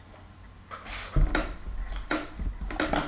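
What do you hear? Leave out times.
Scattered clicks and taps from a computer mouse and keyboard on a desk, about seven at irregular intervals.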